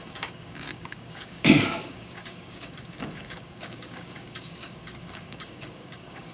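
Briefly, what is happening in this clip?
Small metal clicks and clinks from a brass clock movement and hand tools being handled during disassembly, with a few louder knocks scattered through.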